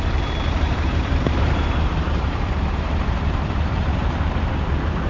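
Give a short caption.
Steady road traffic noise, with vehicle engines giving a low hum under road noise.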